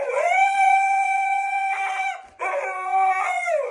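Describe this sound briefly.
Husky howling.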